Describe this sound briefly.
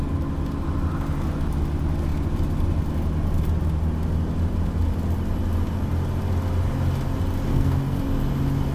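Dennis Trident double-decker bus's diesel engine running hard under load, heard from inside the bus as a steady low drone.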